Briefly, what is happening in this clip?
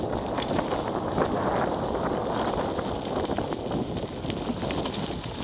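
Mountain bike rolling down a dirt singletrack: tyres rumbling over dirt and stones, with scattered rattles and knocks from the bike.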